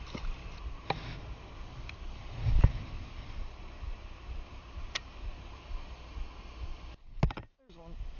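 Steady rushing outdoor noise with a few sharp clicks and one louder low thump about three seconds in, then a short dropout to silence near the end.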